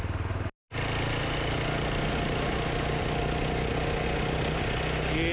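Motorcycle engine running steadily while riding at cruising speed, with wind noise on the microphone. About half a second in, the sound cuts out to silence for a moment, then resumes steadier.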